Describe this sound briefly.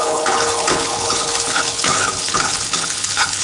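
Onion, garlic and dried red chillies sizzling in mustard oil in a nonstick wok while a metal spatula stirs them, with irregular scrapes and taps of the spatula against the pan.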